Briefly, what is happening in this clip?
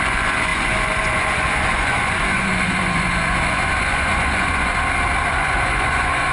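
Heavy wind and road roar on a low, car-mounted microphone at track speed, with a Mitsubishi Lancer Evolution VIII's turbocharged four-cylinder engine underneath, its pitch rising and falling several times as it accelerates, lifts and shifts through the corners.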